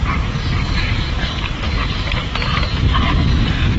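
Dog breathing hard and making short mouthing sounds as it grabs and tugs a ball-on-a-cord toy, in irregular short bursts, over a low rumble of wind on the microphone.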